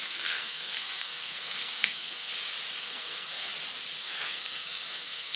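Pork sizzling on a dome-shaped mu kratha grill pan over a charcoal stove: a steady hiss with a few faint ticks.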